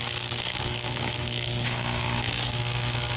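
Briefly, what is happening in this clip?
A handful of sharp knocks at uneven intervals.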